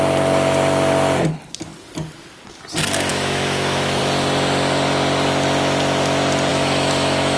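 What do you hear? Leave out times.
Electric pump of a Masand 16-litre battery knapsack sprayer running at pressure, a steady hum under a hiss.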